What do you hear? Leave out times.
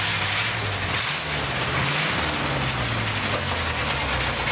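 Rat rod's engine running at low speed, its low note wavering slightly up and down as the car creeps along.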